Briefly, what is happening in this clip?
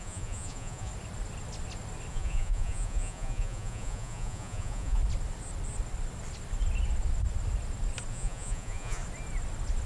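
Steady high-pitched insect drone.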